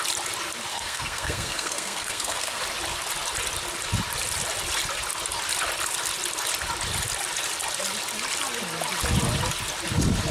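Water pouring steadily out of a chute in a mud bank and splashing into a woven bamboo fish-trap basket, a continuous trickling rush. A few low rumbles come in near the end.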